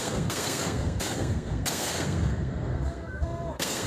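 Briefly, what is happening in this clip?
Temple fireworks display: a dense, near-continuous barrage of firecracker and aerial-shell bangs and crackles.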